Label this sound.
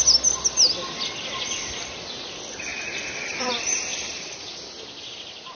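birds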